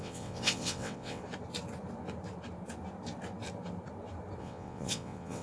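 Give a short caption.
A person eating with her hands: chewing, with scattered sharp mouth clicks and smacks and the small sounds of fingers picking at fried chicken and vegetables on a plate, over a steady low room hum.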